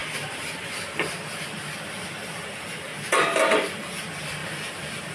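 Cookware clanking on a stovetop: a clank at the start, a light tap about a second in, and a quick run of clanks about three seconds in as the glass lid comes off a karahi, over a steady low hum.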